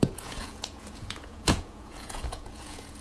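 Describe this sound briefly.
Hands stretching, folding and poking a large mass of sticky, glittery slime.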